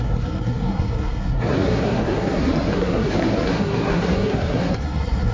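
Loud, steady wind noise buffeting the microphone of a camera on a Honda VFR1200F motorcycle at around 180 km/h, with the bike's V4 engine running underneath.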